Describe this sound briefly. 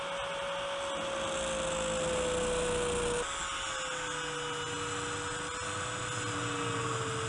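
Handheld angle grinder with a cutoff wheel cutting through a steel bolt.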